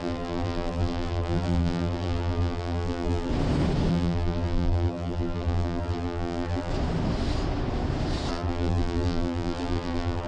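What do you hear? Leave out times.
Inside a bus cruising at steady speed: a constant low rumble of road, tyre and drivetrain noise.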